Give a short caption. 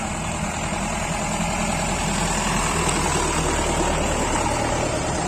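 Engines and tyres of a convoy of SUVs driving slowly past one after another, over a steady low engine hum. The sound swells and fades several times as each vehicle goes by.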